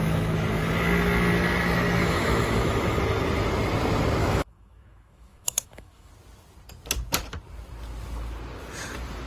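Street traffic noise with a steady low engine tone for about two seconds; a little after the middle it cuts to a quiet room, where a few sharp clicks follow from a window latch and casement window being opened.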